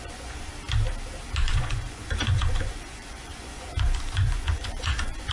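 Typing on a computer keyboard: two short bursts of keystrokes, the first about half a second in and the second about three and a half seconds in.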